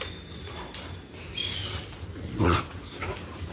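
Two puppies play-fighting, faint throughout, with one short, louder dog vocal sound about two-thirds of the way in.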